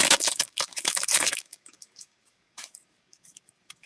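Foil wrapper of a football trading card pack crinkling loudly as it is torn open, stopping suddenly about one and a half seconds in. A few faint ticks follow.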